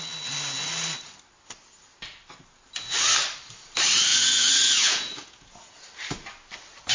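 DeWalt cordless drill driving structural screws through the inverter mounting brackets into the wall studs, in four separate runs. The motor's whine rises and falls in pitch as each screw goes in; the longest and loudest run lasts about a second, in the middle.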